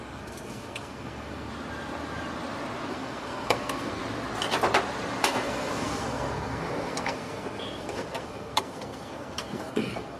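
Knife clicking and scraping on bread slices and a wooden board as green chutney is spread for sandwiches: scattered short clicks and knocks, bunched in the middle and again near the end, over a steady hum of road traffic.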